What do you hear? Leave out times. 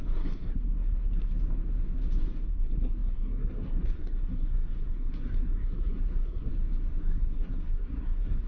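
London double-decker bus running, heard from inside the passenger cabin: a steady low engine and road rumble with scattered rattles and clicks.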